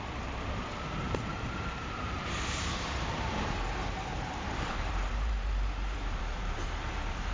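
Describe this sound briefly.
City street traffic with a siren wailing.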